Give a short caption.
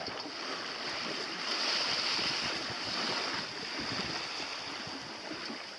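Water rushing and splashing along the hull of a boat moving through choppy sea, with wind buffeting the microphone.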